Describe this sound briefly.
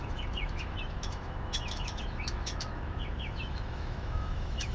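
Birds chirping and singing in many short calls over a steady low rumble.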